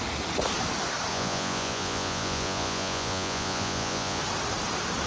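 Steady rushing of a waterfall running with little water, an even hiss of falling water. One brief sound cuts through about half a second in.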